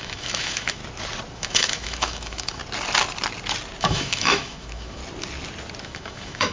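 Rustling and crinkling of wool fabric being handled and pulled over a sleeve ironing board, in irregular bursts. There is a sharp knock about four seconds in and another a couple of seconds later.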